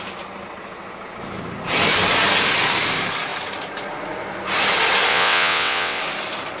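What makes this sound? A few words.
power tool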